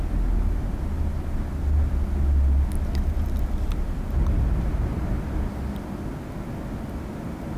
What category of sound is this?
Soundscapes > Indoors